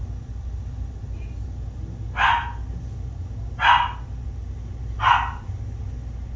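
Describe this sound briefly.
A dog barking off to the side.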